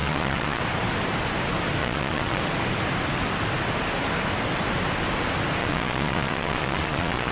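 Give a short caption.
A steady, even rushing noise with no rhythm or pitch.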